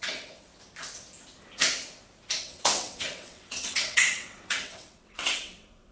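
A string of sharp, wet smacking and squelching sounds from gel-covered skin and swimsuits, irregular, about one or two a second.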